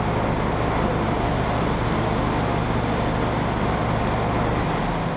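Steady rumble and hum of a train's engine running at a station platform. It fades out near the end.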